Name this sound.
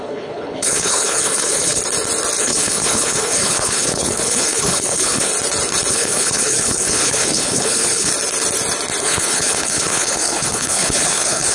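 welding arc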